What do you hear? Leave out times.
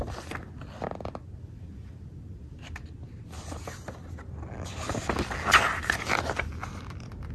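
Pages of a glossy paper booklet being handled and turned: two spells of crisp rustling and crinkling.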